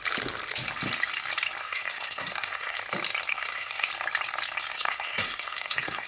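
Old water-contaminated engine oil pouring in a thin steady stream from the drain-plug hole of a Chevy 454 big-block's oil pan, splashing into a drain pan below with scattered drips.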